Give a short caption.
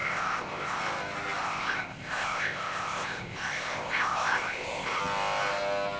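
Corded electric hair clippers buzzing steadily as they shave a dog's coat.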